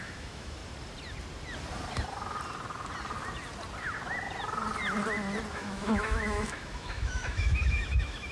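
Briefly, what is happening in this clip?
Birds calling outdoors.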